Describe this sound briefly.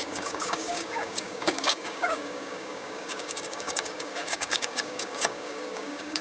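A flat spreader scraping and smoothing wet epoxy over a wooden sign, a faint scrape with scattered light clicks.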